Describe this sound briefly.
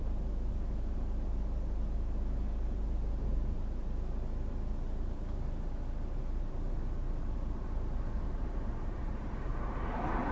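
Steady road and engine noise of a moving car heard inside the cabin, a low rumble throughout.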